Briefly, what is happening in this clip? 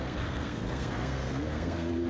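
KTM 350 XC-F four-stroke dirt bike engine ridden hard, its pitch rising and falling constantly with throttle and gear changes, picked up by a helmet-mounted camera.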